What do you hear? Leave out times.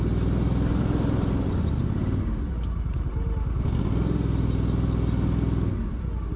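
Argo amphibious ATV's engine running under load.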